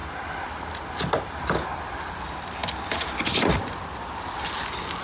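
Metal sockets clinking against each other and the plastic case as a socket is picked out of a socket set: three short clinks, the loudest about two-thirds of the way through.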